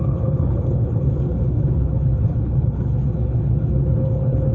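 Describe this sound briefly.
Electric S-Bahn commuter train running, heard from inside the carriage: a steady rumble of wheels on track.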